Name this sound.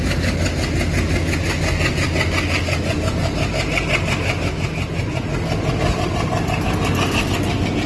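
diesel train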